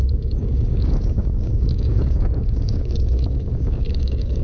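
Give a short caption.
Bicycle ride noise heard from a microphone on the move: a loud, steady low rumble of wind and tyres.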